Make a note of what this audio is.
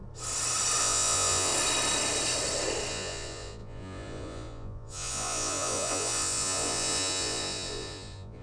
Sound effects > Animals
A snake snoring.